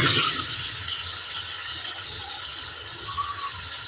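Green chilli and brinjal curry sizzling in a kadai on the stove: a steady high hiss, with one brief loud clatter right at the start.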